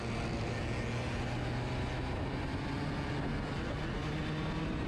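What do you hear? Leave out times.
Racing kart engine at race pace, heard close from on board, its pitch rising and falling as the kart accelerates and slows through the corners. Other karts run close ahead.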